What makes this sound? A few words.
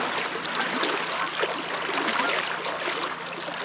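river water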